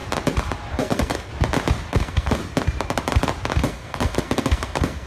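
Aerial fireworks going off in a rapid, continuous barrage of overlapping bangs.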